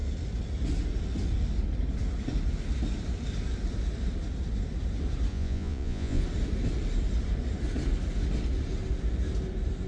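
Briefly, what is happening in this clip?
Freight train boxcars rolling past: a steady rumble of steel wheels on the rails, with clickety-clack as the trucks cross rail joints.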